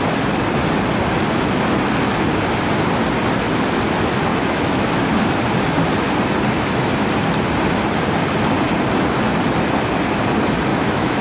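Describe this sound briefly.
Steady rain falling, a loud, even hiss that never breaks or changes.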